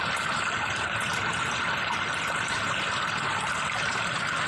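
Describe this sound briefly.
Shallow stream flowing over rocks, a steady trickle with many tiny splashes.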